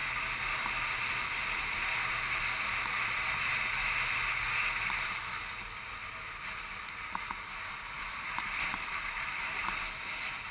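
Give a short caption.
Cruiser motorcycle running steadily along a road, its engine a low hum under loud rushing wind noise.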